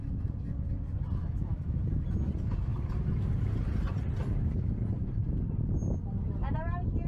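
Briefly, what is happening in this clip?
Open-sided tour tram driving along, a steady low rumble of the vehicle and its tyres heard from a passenger seat.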